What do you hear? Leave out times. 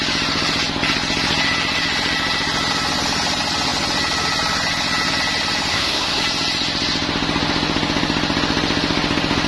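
A stationary diesel engine runs steadily, belt-driving a homemade circular sawmill blade that cuts coconut-wood planks. The higher cutting hiss of the blade comes and goes as planks are fed through.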